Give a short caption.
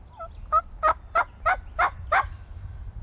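Turkey yelping: a single short rising note.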